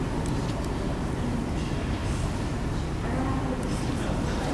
St NW, Edmonton, AB, Canada - The Hub-Bub of HUB-Mall
This is a sonic photograph taken from HUB Mall at the University of Alberta. It's nothing special. It's simply students passing by and chatting with friends, maybe inhaling some coffee before the next class. I wanted to give a sample of the everyday life here in Edmonton. The recording is done from an online D.A.W. and might be poor, but I'm saving up to get a good audio recorder. This is to be the first of several samples that I'll will upload until I see fit.
Thank you, Professor, for introducing me to this wonderful site.